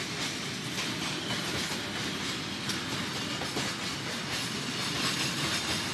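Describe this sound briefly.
Freight train's covered wagons rolling past close by: a steady, loud low rumble of steel wheels on the rails.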